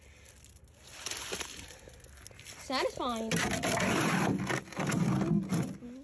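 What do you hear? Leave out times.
Shovel scraping and scooping wet concrete in a plastic wheelbarrow, in two loud bouts.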